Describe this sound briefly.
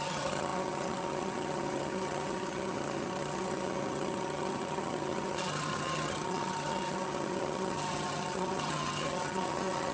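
Engine-driven grass chopper running at speed while grass stalks are fed in and shredded by its blades. The engine's pitch sags and recovers several times as each load of grass pulls it down.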